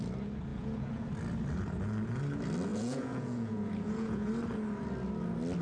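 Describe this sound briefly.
Several demolition-derby compact cars' engines revving hard, their pitches rising and falling and overlapping.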